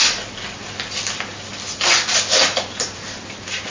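Wrapping paper rustling and crinkling as a gift is unwrapped by hand, in short bursts: once at the start and twice more about two seconds in.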